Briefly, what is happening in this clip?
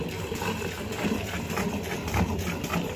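Rhythmic squirts of milk from a cow's teats, hand-milked in quick alternating strokes, streaming into a steel pail that already holds milk.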